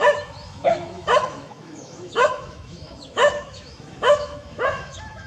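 A dog barking repeatedly, about eight short barks roughly a second apart.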